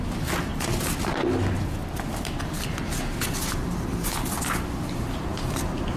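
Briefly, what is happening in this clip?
Sheets of paper rustling and being shuffled close to a podium microphone.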